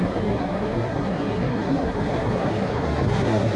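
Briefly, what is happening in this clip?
Subway train in motion, heard from inside the car: a steady low rumble of wheels on track.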